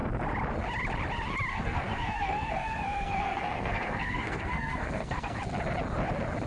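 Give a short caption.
Steady wind buffeting the microphone of a camera riding on a moving bicycle.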